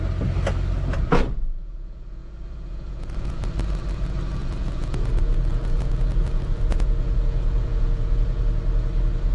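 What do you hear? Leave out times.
Suzuki Carry 4x4 mini truck driving: a steady low engine and road rumble.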